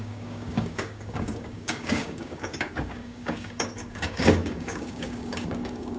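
A door being handled: a run of irregular clicks and knocks, the loudest about four and a half seconds in, over a steady low electrical hum.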